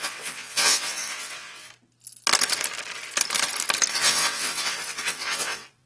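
A dense clatter of many small hard objects clinking together, in two long runs broken by a short gap about two seconds in.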